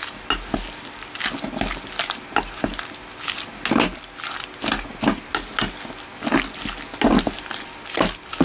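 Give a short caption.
Wooden spoon stirring and mashing a wet ground-pork mixture in a bowl, with irregular knocks and taps of the spoon against the bowl.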